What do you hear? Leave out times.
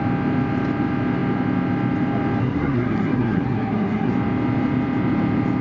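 Steady cabin noise of an Airbus A350-941 climbing after takeoff, its Rolls-Royce Trent XWB-84 engines at climb power, heard from inside the cabin. A continuous rush of airflow and engine noise with several steady tones held over it.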